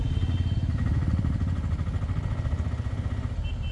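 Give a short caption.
Vehicle engine running steadily close by in street traffic, a low rumble. A few short high-pitched chirps sound over it.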